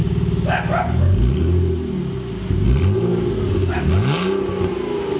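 BMW 323Ci's 2.5-litre straight-six with a new straight-through exhaust, front to back, idling and given a few light blips of the throttle, the revs rising and falling each time. The revs are kept low.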